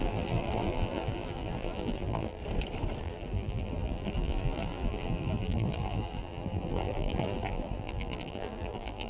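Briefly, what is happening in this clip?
Mountain bike rolling over a rocky, loose-stone trail: a steady low rumble of tyres and wind on the microphone.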